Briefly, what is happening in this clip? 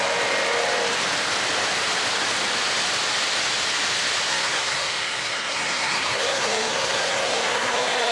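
Steady rolling noise of O-gauge model trains running on three-rail track, with two long chord-like signal blasts from a model locomotive's sound system.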